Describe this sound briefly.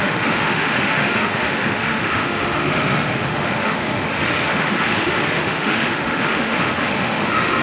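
Heavy workshop machinery running steadily: a dense mechanical noise with faint high whining tones that holds at much the same level throughout.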